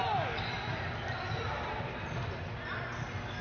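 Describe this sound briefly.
Basketball game sounds in a large gym: the ball bouncing on the hardwood court, brief high squeaks now and then, and the unintelligible voices of players and spectators throughout.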